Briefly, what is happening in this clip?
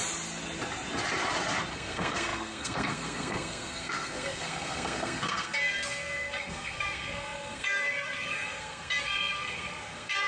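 Steam locomotive hissing steam, with irregular loud blasts.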